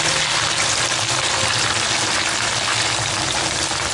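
Pounded green chili sambal sizzling and crackling steadily in hot oil in a frying pan.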